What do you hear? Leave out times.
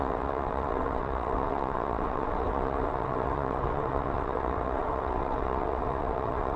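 Steady road and engine noise of a vehicle driving at speed on an open road, heard from inside the cabin.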